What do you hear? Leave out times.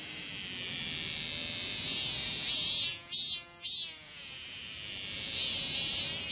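A cicada singing.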